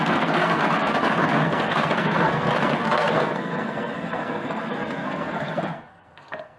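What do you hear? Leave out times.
Food processor motor running with its plastic dough blade, churning lard-and-flour pastry dough as it binds together.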